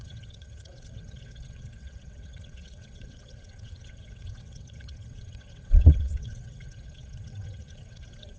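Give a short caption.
Water trickling and dripping in a small garden pond, with a faint steady high tone underneath.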